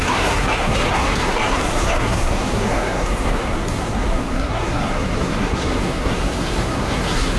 Weesperstraat, Amsterdam, Netherlands - Small Tunnel for bikers and pedestrians near subway entrance
Binaural format with two DPA 4061. Distant buzz coming from overhead traffic and metro tube below. Passing bikers and pedestrians. reflective space.